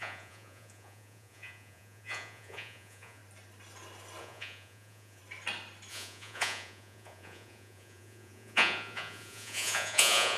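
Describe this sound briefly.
Metal clinks and rattles of a steel cable and pulley parts being handled while the cable is threaded through the pulleys of a Smith machine cable station.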